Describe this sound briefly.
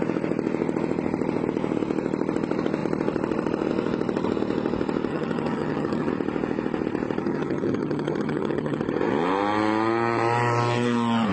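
RC model airplane's propeller engine running at a steady idle.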